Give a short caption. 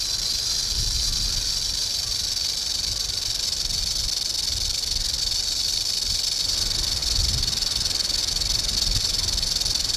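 Rattlesnake rattling its raised tail: a continuous, high, dry buzz that holds steady.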